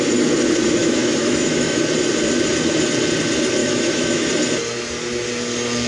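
Oster countertop blender running at speed, churning a litre of water with a spoonful of CMC thickener. The motor sound is steady and loud. About four seconds in, the churning noise eases and a steadier motor tone comes through.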